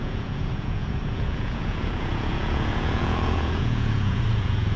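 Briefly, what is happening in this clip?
Street traffic.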